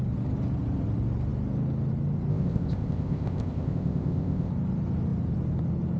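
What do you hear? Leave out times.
Off-road vehicle engine running under a changing throttle, its pitch rising and falling over and over as it is worked along the trail.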